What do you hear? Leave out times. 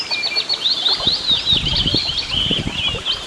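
Small songbirds singing throughout in quick, repeated chirping trills, over scattered low thumps.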